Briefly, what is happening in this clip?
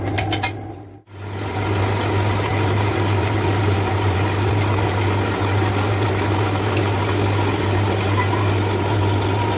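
A machine motor running with a steady low hum.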